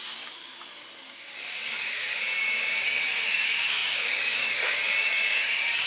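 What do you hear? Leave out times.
Electric angle grinders with sanding discs grinding the bottom of a boat hull: a steady high motor whine over a gritty rasp.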